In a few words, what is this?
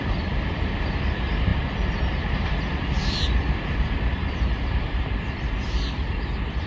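freight train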